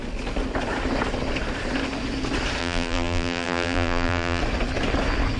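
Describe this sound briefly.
Wind rushing over the camera microphone, with the tyres rolling on the dirt trail, as a mountain bike coasts downhill.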